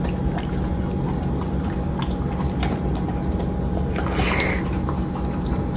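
Bernese mountain dog taking and chewing a piece of mango: faint, scattered wet mouth clicks and smacks, with a brief hiss about four and a half seconds in, over a steady faint hum.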